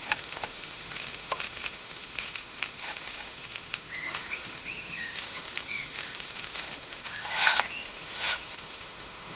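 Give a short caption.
Food frying in a pan over a small wood fire.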